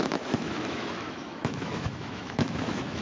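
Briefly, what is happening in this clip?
Fireworks display: aerial shells bursting with about half a dozen sharp bangs at irregular intervals, over a continuous noisy background.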